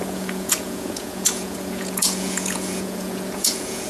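Lip smacks and tongue clicks while tasting a sip of soda: four sharp smacks spread about a second apart, over a steady low hum.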